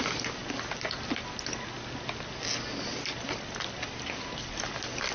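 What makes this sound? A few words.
plastic wrapper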